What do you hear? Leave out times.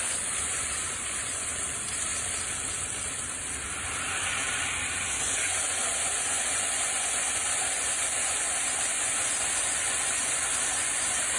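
Water from a garden hose spray nozzle splashing steadily onto wet river stones and into a pot of water.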